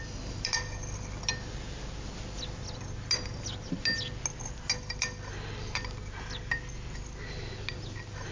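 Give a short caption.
Light clinks of a porcelain lidded cup, the lid and bowl tapping together as it is handled and sipped from.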